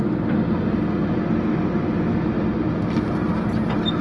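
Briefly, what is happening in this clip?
JCB 3DX backhoe loader's diesel engine running steadily while the backhoe digs.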